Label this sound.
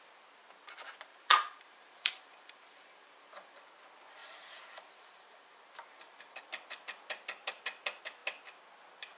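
powder measure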